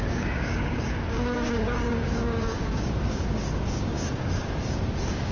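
Insects chirping in a steady, high-pitched rhythm, about three pulses a second. A faint, drawn-out pitched sound comes in about a second in and fades after about a second.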